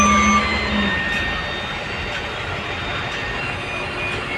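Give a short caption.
Truck engine and cab noise heard from inside the driving cab as the truck creeps along, a steady rumble.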